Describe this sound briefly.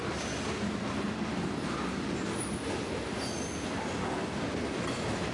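Freight train's tank cars and covered hopper cars rolling past.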